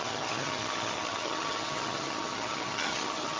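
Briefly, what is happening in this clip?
An Angel stainless-steel twin-gear juicer and an Omega VRT 350 single-auger vertical juicer running at once while they crush oranges.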